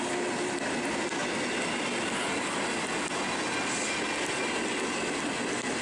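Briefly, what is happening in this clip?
Freight cars (tank cars, gondolas and boxcars) rolling past: steel wheels running on the rails in a loud, steady rumble.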